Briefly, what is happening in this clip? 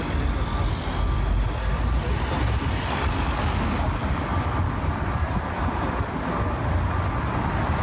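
Steady city street traffic noise from cars and vans passing, with wind rumbling on the microphone.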